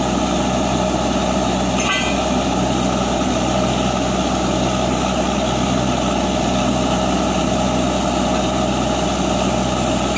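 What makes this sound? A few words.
drilling rig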